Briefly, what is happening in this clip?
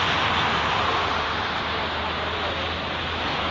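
Boeing 777 jet engine noise.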